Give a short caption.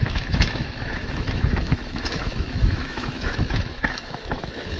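Mountain bike riding fast down a loose stony dirt trail: wind buffeting the camera microphone in a heavy rumble, with tyres crunching over stones and the bike clattering and knocking over bumps.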